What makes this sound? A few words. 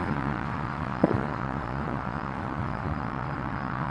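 road traffic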